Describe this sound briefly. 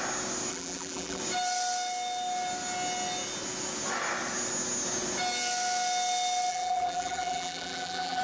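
HPM 1000U five-axis milling machine cutting metal: a steady high whine from the spinning end mill over a hiss of coolant.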